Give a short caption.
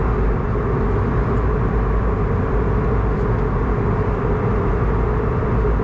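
Steady cabin noise of an Airbus A220-300 airliner in flight: a constant drone of its Pratt & Whitney geared turbofan engines and rushing air.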